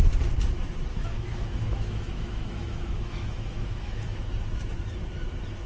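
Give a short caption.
Road and engine noise of a light truck driving on the highway.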